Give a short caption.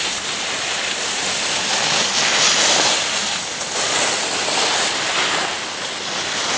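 Wind hiss outdoors on a ski slope, swelling and easing in gusts.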